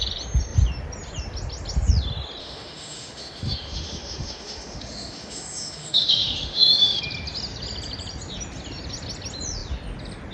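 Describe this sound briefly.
Several songbirds singing together: many short overlapping chirps, trills and warbles. Irregular low rumbles run under them.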